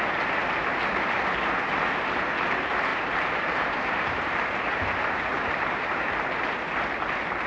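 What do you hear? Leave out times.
Audience applauding.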